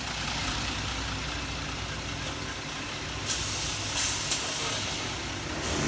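City bus engine idling at a stop with a steady low hum, with three short hisses of air from its air brakes about three and a half to four and a half seconds in.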